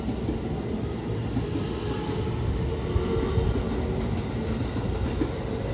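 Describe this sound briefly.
JR West electric train leaving the station: steady running noise of wheels on rails.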